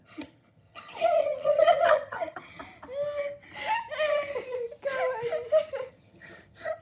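A person laughing hard in several bouts, beginning about half a second in.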